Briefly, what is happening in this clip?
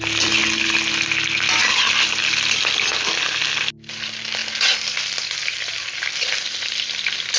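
Pieces of pork sizzling in hot oil in a wok, stirred with a metal spatula that clicks against the pan.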